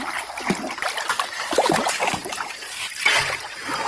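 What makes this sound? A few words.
water splashing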